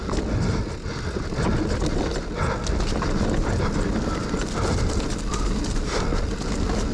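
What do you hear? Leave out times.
Mountain bike running fast down a rough woodland dirt trail: continuous tyre rumble on dirt and roots, with frequent knocks and rattles from the bike over bumps.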